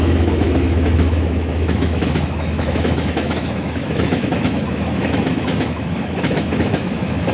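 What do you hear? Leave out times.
KiwiRail diesel train passing close by.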